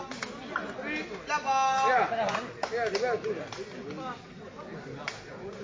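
Voices of players and spectators calling out at an outdoor sepak takraw court, including two long drawn-out shouts, with a few sharp single claps or knocks in between.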